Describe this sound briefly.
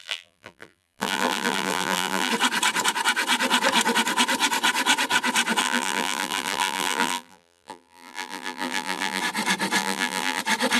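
A knife blade scraping rapidly back and forth along a green bamboo pole, in four long runs of fast, even strokes with short pauses between them; the last run is quieter.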